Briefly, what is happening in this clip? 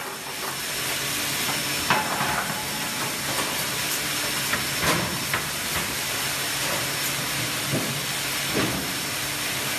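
LBL Brenta log bandsaw line with its Spider hydraulic carriage running, a loud steady machine hum and hiss.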